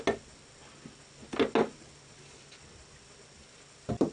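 Hard knocks on the sailboat's cabin structure: two sharp knocks at the start, two louder ones about one and a half seconds in, then a quick run of knocking near the end, about four a second. The knocking tests how solid the structure sounds.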